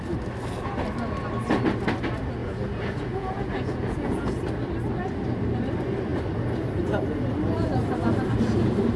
Av. Auro Soares de Moura Andrade - Barra Funda, São Paulo - SP, 01156-001, Brasil - interior do vagão de trêm
captação estéreo com microfones internos
São Paulo - SP, Brazil